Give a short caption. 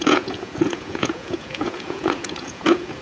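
A person chewing natural chalk.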